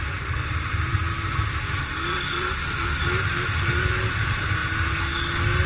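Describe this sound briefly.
Snowmobile engine running, its pitch wavering as the throttle changes.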